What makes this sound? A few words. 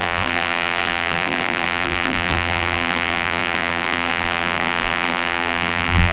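rain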